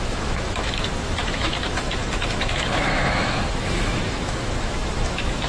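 Computer keyboard typing: faint, irregular key clicks in short runs.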